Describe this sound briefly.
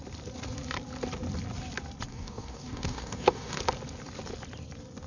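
Hands crumbling and crushing lumps of dry soft dirt: irregular crunching and crackling, with gritty trickles as crumbs and powder fall onto a pile.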